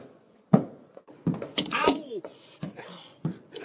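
Hammer blows on wooden boardwalk timber: a few sharp knocks, the loudest just under a second in, with a person's voice in between.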